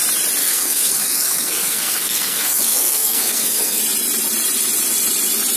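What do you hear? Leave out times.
Kitchen tap running into a stainless-steel sink.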